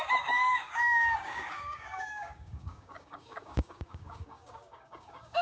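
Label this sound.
rooster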